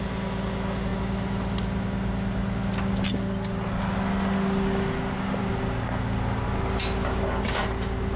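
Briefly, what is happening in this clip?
Heavy tow truck's engine idling steadily, with intermittent metallic clinks and rattles of tie-down hardware, hooks and chains on the steel flatbed deck.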